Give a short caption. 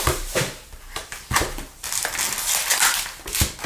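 Handling sounds of a cardboard hobby box being opened and its foil card packs pulled out: light crinkling of the wrappers and several soft knocks as box and packs touch the table.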